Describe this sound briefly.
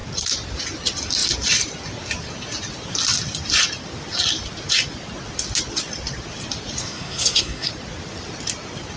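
Slime being squeezed and kneaded in the hands: faint, irregular little squishes and clicking pops as it is pressed and pulled.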